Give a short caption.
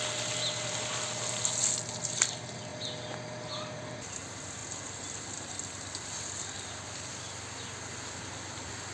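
Water from a garden hose spraying and trickling onto plants and soil, washing off dust from a dust storm.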